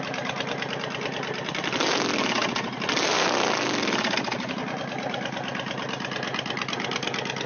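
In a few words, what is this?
motorcycle engine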